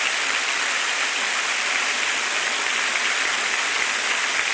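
A congregation applauding, a steady, dense clapping.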